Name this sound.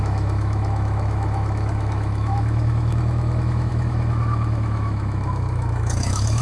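tractor engine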